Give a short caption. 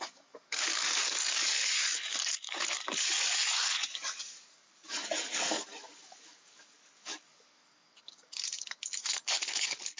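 Plastic wrapper of a sealed trading card pack crackling and rustling as it is handled.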